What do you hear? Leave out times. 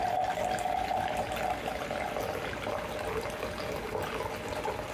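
Red wine poured in a stream from a swing-top glass bottle into a cut-glass tumbler.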